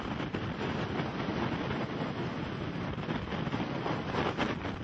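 Strong wind from a nearby tornado blowing across the microphone: a steady rushing noise that rises and falls a little.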